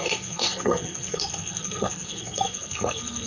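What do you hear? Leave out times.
Close-miked eating-video mouth sounds: scattered small clicks and smacks.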